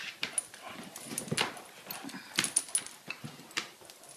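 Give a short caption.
Two dogs tugging a plush toy between them: short, irregular noises of rough play scattered throughout.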